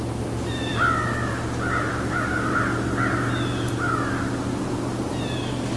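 A bird giving a quick series of about five harsh calls, starting about a second in and lasting around three seconds, with a few thin, high, down-slurred notes before and after.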